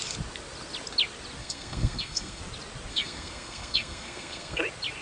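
Outdoor bush ambience with birds chirping: scattered short, high calls that slide downward, a few every second. A dull low thump comes about two seconds in, and a sharp click near the end.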